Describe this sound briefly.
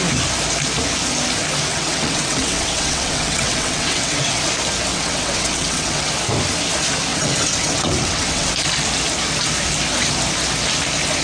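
Steady hiss of running water splashing, with scattered sharp clicks and knocks of a knife on a wooden cutting board as a conger eel is split open along its backbone.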